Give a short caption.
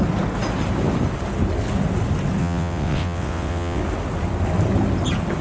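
Fishing boat's engine running steadily at low speed, with wind buffeting the microphone and water washing along the hull.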